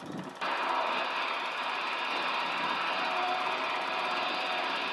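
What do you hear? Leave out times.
A motor-driven high-pressure spray jetting against a steel barge hull.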